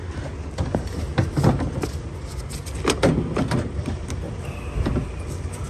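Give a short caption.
Scattered knocks and scrapes of a car radiator being worked into place in the engine bay, over a steady low rumble.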